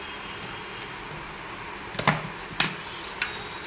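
Foil induction seal on a plastic protein-powder tub being punctured and torn open: several sharp crackles and snaps from about halfway in, the first one the loudest.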